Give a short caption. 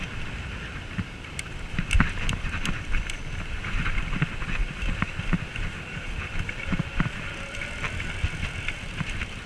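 29er electric mountain bike with a Bafang BBS-02 mid-drive rolling at low speed.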